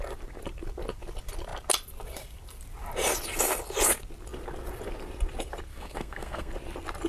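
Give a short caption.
Close-miked eating of oden (fish cake, daikon and tofu simmered in broth).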